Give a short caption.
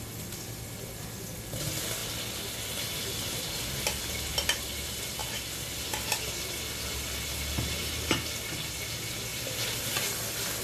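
Chopped vegetables sizzling as they sauté in a stainless steel pan, stirred with a metal spatula that scrapes and clicks against the pan.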